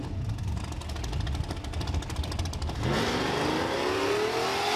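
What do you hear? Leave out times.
A Ram 1500's Hemi V8 making a drag-strip launch.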